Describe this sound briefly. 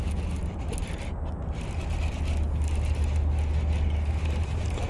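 Wind buffeting the microphone of a chest-mounted action camera, a steady low rumble with a light rustling crackle above it.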